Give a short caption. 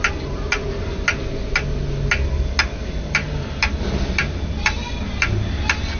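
1960 Seiko 30-day calendar pendulum wall clock running, its escapement giving steady, even ticks.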